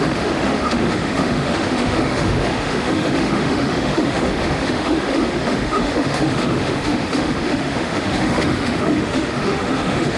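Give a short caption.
Narrow-gauge train carriage running along the track, heard from an open carriage window: a steady rumble and rattle of the wheels on the rails, with a clickety-clack over the rail joints.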